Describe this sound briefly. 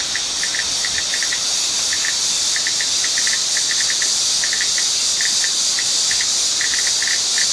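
A cicada calling.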